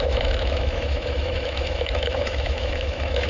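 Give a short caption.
Mountain bike riding a gravel dirt track, heard from a handlebar-mounted GoPro: steady wind rumble on the microphone, with tyre noise on the gravel and the bike rattling over bumps.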